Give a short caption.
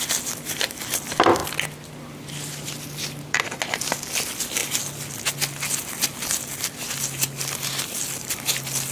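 Handling noise from taking apart a plastic steering-column wiper switch with a screwdriver: scattered sharp clicks and taps of plastic parts and the tool against a wooden tabletop, with rustling in between.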